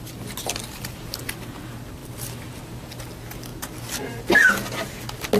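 Scissors snipping through paper strips, with paper rustling as it is handled: a scattering of short, quiet snips and scratches, and one louder, brief sound about four and a half seconds in.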